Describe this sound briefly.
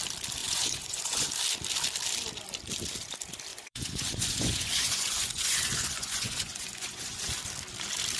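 Plastic bag crinkling and rustling over a bare hand as it scoops a milky rice-flour batter from a plastic tub and works it into dry rice flour in a plastic basin, with some liquid sloshing and pouring.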